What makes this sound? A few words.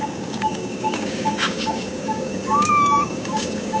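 animal call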